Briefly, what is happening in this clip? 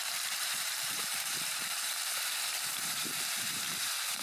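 Fish frying in hot oil in a pan with chili-lemon sauce.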